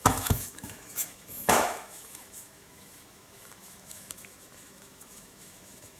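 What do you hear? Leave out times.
Comic book collected editions, a hardcover and a trade paperback, being handled and set down on a cloth-covered table.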